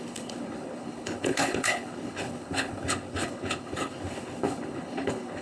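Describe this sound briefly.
A screwdriver driving small screws and metal parts being seated on an LCD monitor's metal frame: scattered sharp clicks and light knocks.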